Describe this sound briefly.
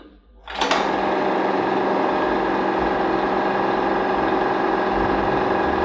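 Chinon Sound 8500 Super 8 projector.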